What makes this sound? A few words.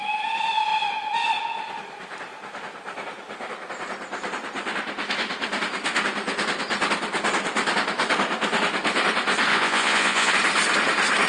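steam locomotive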